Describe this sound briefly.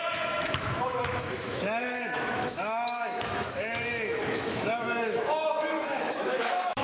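Basketballs bouncing on a hardwood gym floor, with indistinct voices and shouts echoing in the large hall.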